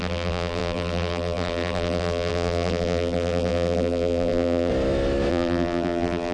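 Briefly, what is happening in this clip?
Aprilia Tuono V4 Factory's V4 engine at racing speed. The revs climb and drop repeatedly, with short steps down in pitch at the gear changes and longer falls as it slows for corners.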